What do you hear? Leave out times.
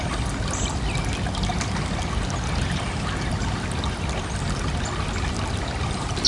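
A creek's water trickling and flowing steadily.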